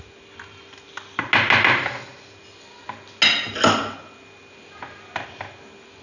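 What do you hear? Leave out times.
Metal spoon stirring thin batter in a mixing bowl, clinking and scraping against the bowl in several short spells.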